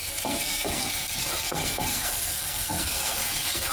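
Wooden spatula stirring and scraping spiced lamb pieces around a wok, several strokes, over a steady low sizzle of the meat frying dry on low heat.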